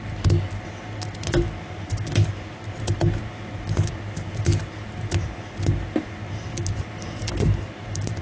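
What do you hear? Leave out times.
Plastic building bricks clicking as they are handled and pressed together during assembly.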